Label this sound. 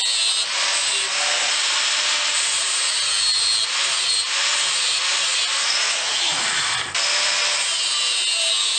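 angle grinder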